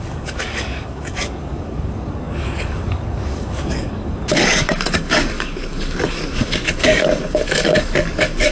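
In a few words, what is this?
coconut scraping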